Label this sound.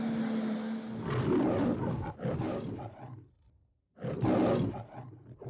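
soundtrack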